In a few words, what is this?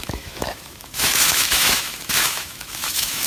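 plastic bag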